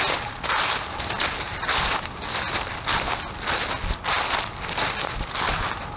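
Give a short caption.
Footsteps crunching and rustling through a thick layer of dry fallen leaves at a steady walking pace.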